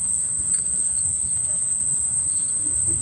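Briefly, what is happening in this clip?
A steady high-pitched insect trill, like a cricket, runs without a break over a low background rumble, with a few faint chirps.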